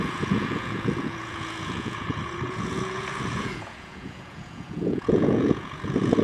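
Kubota M6040SU tractor's four-cylinder diesel engine running as it pulls a loaded trailer, a rough low rumble that swells louder about five seconds in as the tractor comes close.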